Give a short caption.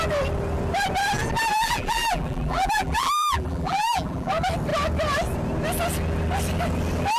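A woman screaming and shrieking again and again into a headset microphone while the plane tumbles through aerobatic manoeuvres, loud over the steady drone of the aircraft engine.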